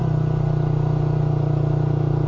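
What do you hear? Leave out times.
Yamaha R15 sport motorcycle's single-cylinder four-stroke engine running at low speed while the bike is ridden slowly.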